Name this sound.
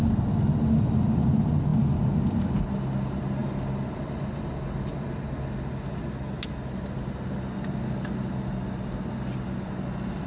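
car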